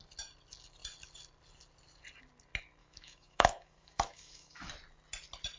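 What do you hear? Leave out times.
A metal spoon clinking and scraping against a glass mixing bowl while dough is stirred, in a series of sharp irregular clinks.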